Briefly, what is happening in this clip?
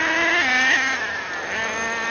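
Several radio-controlled model cars racing, their small engines buzzing at a high pitch and revving up and down over and over as they speed up and slow for the turns.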